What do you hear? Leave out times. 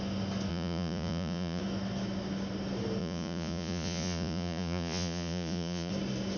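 A steady machine hum with a constant low tone.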